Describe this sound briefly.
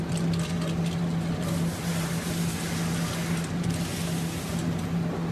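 Resina NRC-40 inline capping machine running empty small bottles through its spindle capping wheels: a steady low hum, with long spells of hissing that come and go.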